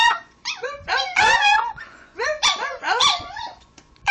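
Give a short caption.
Chihuahua 'talking'.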